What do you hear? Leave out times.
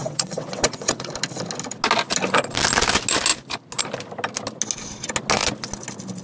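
Cordless drill with a socket running briefly to unscrew the brass valve from an aluminium cream charger flask, amid irregular metallic clinking and clattering as the tools and the flask are handled.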